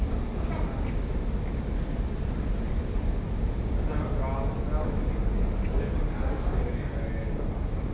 Ludwigsvorstadt-Isarvorstadt, Munich - Walking in the station
Hauptbahnhof, U Bahn, Line U5, Walking in the station
Munich, Germany, 6 May 2014, 21:18